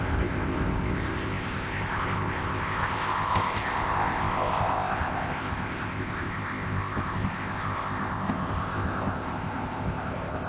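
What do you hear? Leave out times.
Steady outdoor background rumble of distant road traffic and machinery, even throughout with no single sound standing out.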